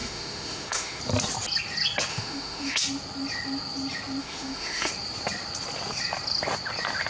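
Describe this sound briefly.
Dry sticks clattering as they are dropped and stacked onto a campfire.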